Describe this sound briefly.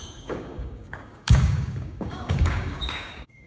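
Table tennis rally: the celluloid-type ball ticking sharply off the bats and the table, each tick ringing briefly in the hall's echo, mixed with a few low thuds.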